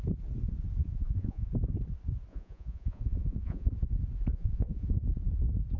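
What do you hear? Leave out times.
Wind buffeting the microphone.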